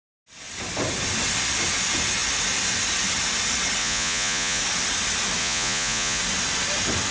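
Steam locomotive venting steam: a loud, steady hiss that starts abruptly about half a second in.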